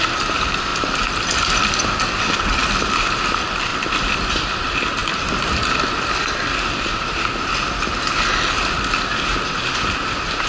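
Wheelchair rolling steadily across a hard floor: a steady whine with small clicks and rattles scattered through it.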